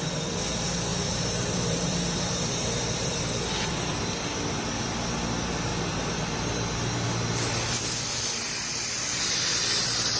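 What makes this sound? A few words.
refrigerant hiss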